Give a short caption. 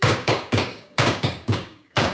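Flat wooden laundry beaters whacking linen on a wooden table.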